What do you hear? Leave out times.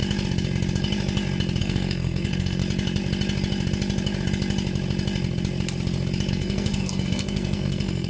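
Two-stroke chainsaw running steadily at one even pitch, not revving.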